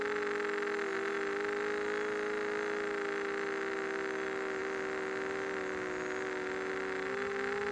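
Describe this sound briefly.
Brushless motors and propellers of a 250-size FPV racing quadcopter whining, recorded by the onboard camera.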